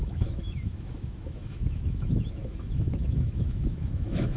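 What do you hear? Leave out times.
Wind rumbling on the microphone, with choppy water lapping against a small boat's hull.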